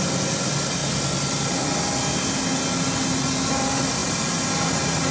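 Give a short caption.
Loud, steady machinery noise from hydraulic steering gear running: a constant hum made of several steady tones over a hiss, with no change or stop.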